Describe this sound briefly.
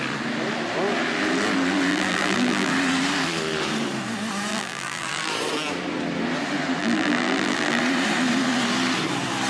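Several motocross dirt bikes racing on a dirt track, their engines revving up and falling back again and again as riders accelerate out of corners and over jumps.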